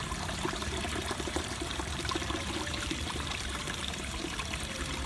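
Steady trickle of running water, a continuous even rush with a few faint ticks in it.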